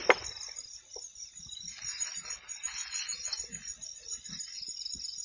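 Net mesh and dry grass rustling and crackling as hands work through a catching net, over a steady high chorus of night insects.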